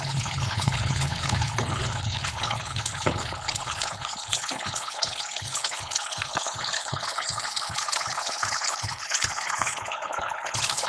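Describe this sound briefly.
Egg and brinjal curry bubbling as it simmers in the pan: a steady wet hiss with many small pops from the boiling gravy.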